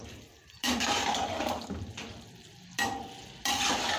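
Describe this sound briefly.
A perforated metal spoon stirring and scraping through wet, steaming rice in a large metal pot. There are about five strokes, each starting sharply and fading away.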